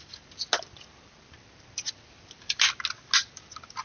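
Small plastic clicks and handling taps as a circuit board is pressed back into a Ford Expedition overhead console display's plastic housing, with two sharper clicks half a second apart about three seconds in.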